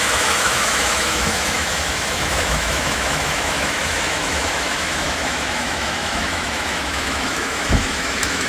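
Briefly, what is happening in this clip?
O-gauge model train, a Santa Fe Alco locomotive pulling Lionel cars with die-cast trucks, running around a layout: motor and wheels rolling on the track, growing louder and softer as it circles.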